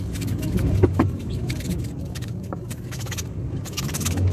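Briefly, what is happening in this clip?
Thin PVC plastic pieces being handled and bent by hand, scraping and rustling against each other and the fingers, over a steady low hum.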